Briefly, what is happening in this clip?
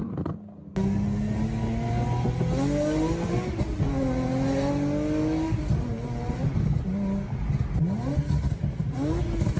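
Infiniti G37's VQ37VHR V6 through an aftermarket exhaust, revving in short bursts broken by abrupt silences.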